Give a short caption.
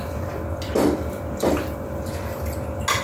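Plates and utensils clinking at a dining table during a meal.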